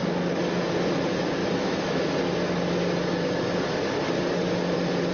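Large planetary cooking mixer running: a steady machine noise with a low hum as its stirring arms turn chopped vegetables in the stainless steel pan.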